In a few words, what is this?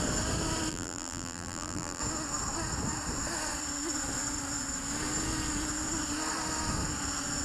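quadcopter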